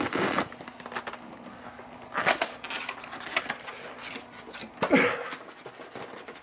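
Cardboard box and plastic packaging rustling and scraping in irregular bursts as a model locomotive's packaging is worked and pulled out of its box, with a few louder scrapes near the start, about two seconds in, and about four and a half seconds in.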